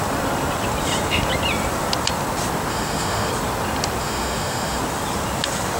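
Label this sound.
songbird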